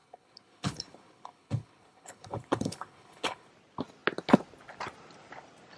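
A long-handled hand tool striking broken stone rubble and gravel, three blows about a second apart, then footsteps crunching over loose gravel and stones, loudest as they pass close about four and a half seconds in.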